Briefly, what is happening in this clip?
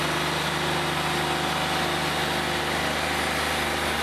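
Wood-Mizer LT40 Wide portable bandsaw mill running while it saws a short apple log, its engine holding a steady note.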